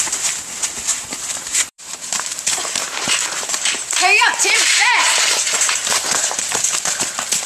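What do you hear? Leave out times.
Young people's voices, words indistinct, in several short stretches.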